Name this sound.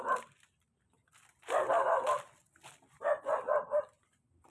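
dog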